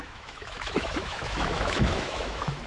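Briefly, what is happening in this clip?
A large hooked tope thrashing at the surface beside a sea kayak, splashing water.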